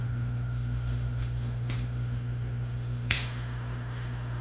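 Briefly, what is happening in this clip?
Steady low hum of an electric tumbler turner's motor slowly spinning a resin-coated tumbler.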